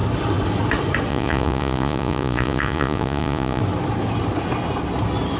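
Mushrooms sizzling in a nonstick frying pan. In the first half a wooden spoon knocks against the pan several times as they are stirred.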